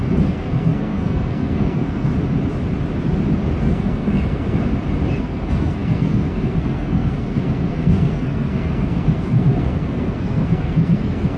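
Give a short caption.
R46 subway car of the A train running along the line: a steady low rumble of wheels on the rails and the moving car.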